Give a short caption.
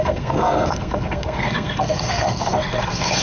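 Fishing reel being cranked against a hooked fish: a fast, fine ticking over a low steady hum.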